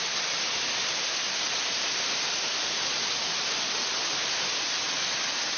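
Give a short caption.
A small jungle waterfall cascading down a rock face: a steady rush of falling water, bright and hissy.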